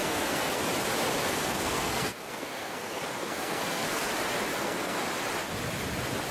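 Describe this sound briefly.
White-water river rapids rushing in a steady, loud wash of noise.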